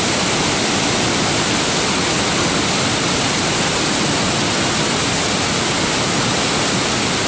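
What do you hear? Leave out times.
Burney Falls, a waterfall pouring into its plunge pool, making a steady, unbroken rush of falling water.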